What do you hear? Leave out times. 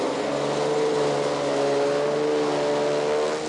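A motor-driven chaff cutter running steadily.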